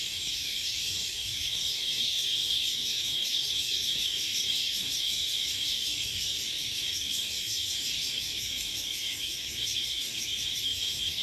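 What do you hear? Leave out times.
Dense chorus of insects in tropical forest.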